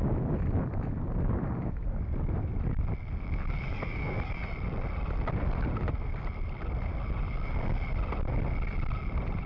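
Loud wind rumble buffeting the Syma X5HC quadcopter's onboard camera microphone. From about one and a half seconds in, a steady high whine sits above the rumble.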